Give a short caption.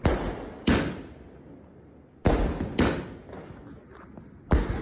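A Moorthy Antiquity 100-shot aerial firework cake firing.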